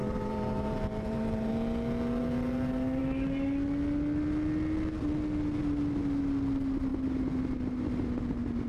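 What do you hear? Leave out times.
Motorcycle engine running steadily under way, its pitch drifting and rising slowly before falling back, over heavy wind and road noise.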